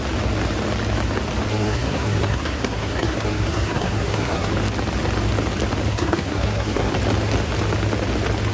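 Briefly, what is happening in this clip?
Steady rain falling, a dense, even hiss throughout.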